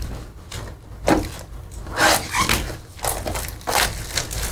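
Plastic shrink wrap being torn and crinkled off a sealed trading-card box, in several short, sharp rips and crackles.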